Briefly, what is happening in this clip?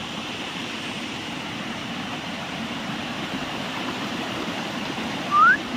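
Small monsoon stream running over rocks, a steady rushing of water.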